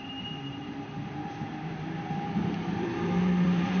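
SBB electric locomotive passing close, its traction motors humming with a pitch that climbs slightly and gets steadily louder, over rail and wheel noise. A brief thin squeal comes right at the start.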